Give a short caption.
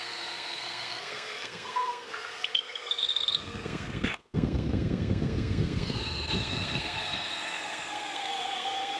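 Flex 24V brushless cordless drill boring a spade bit into a wooden beam under load: a steady motor whine over the grinding of wood chips.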